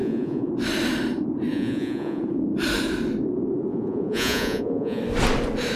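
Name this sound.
footsteps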